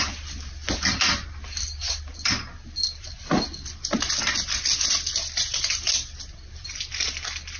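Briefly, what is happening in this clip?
Soft scattered rustles and light clicks from a cat rolling and rubbing against a fleece-covered cat-tree platform, with small jingles from the bell on her collar.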